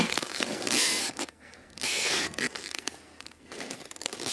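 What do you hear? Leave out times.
Rustling and crunching handling noises in several short bouts: padded winter clothing and gloved hands working in a snow-and-ice fishing hole.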